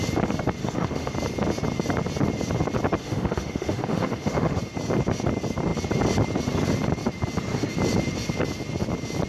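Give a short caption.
Wind rushing over the phone's microphone, with tyre noise from an electric bike riding along a paved road.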